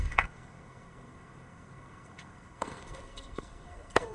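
Tennis ball impacts on a hard court: a sharp pop about half a second in, and another sharp pop about four seconds in, with quiet court ambience between.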